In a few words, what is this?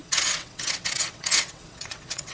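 lego bricks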